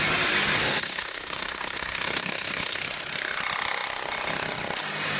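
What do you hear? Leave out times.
Electric demolition hammer with a chisel bit and a vacuum-hooded dust shroud, running steadily as it chips floor tile off the concrete slab.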